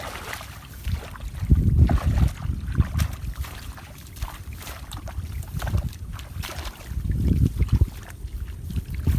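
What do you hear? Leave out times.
Hands splashing and sloshing in shallow muddy rice-field water while groping for fish, in irregular bouts, with a few dull low rumbles.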